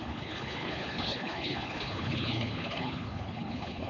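Steady low rumble of street background noise, with a few faint clinks.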